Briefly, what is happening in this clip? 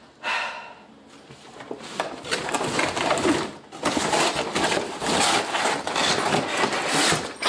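Crackling and rustling of the RC car's cardboard and plastic packaging being handled and pulled at up close, as the car is worked out of its box. Dense.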